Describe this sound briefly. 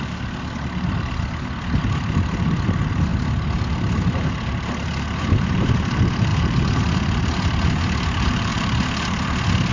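Ferguson TEF-20 tractor's four-cylinder diesel engine running steadily while pulling a springtine grass harrow, growing gradually louder as the tractor comes closer.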